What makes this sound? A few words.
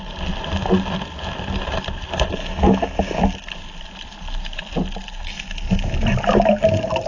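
water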